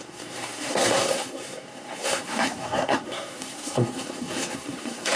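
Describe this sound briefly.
Box and packaging being handled one-handed during unpacking.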